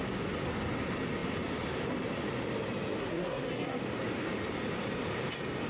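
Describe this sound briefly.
A freight train of tank wagons rolling past close by, with the wheels running and clattering steadily over the rails. The locomotive at its head is a DB Class 185 electric.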